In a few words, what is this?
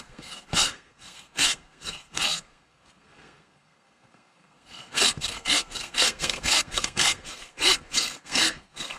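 hand saw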